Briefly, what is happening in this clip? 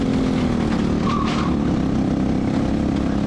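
Briggs & Stratton LO206 single-cylinder four-stroke kart engine at racing speed, heard onboard. Its note climbs on the straights and drops several times as the driver lifts off for the corners.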